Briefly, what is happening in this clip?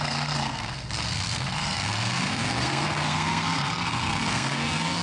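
Demolition derby car engines revving hard, their pitch climbing and dropping over and over, with several engines overlapping.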